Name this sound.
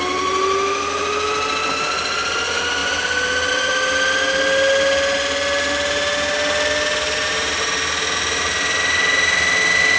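electric motor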